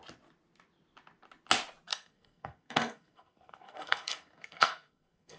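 Scissors snipping through plastic zip ties, a series of sharp clicks and snaps, followed by the pedals being worked loose in their plastic box tray with knocks and rustling.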